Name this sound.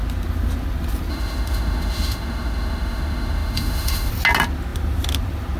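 handling noise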